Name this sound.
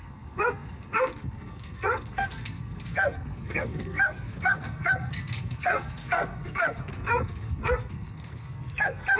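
dog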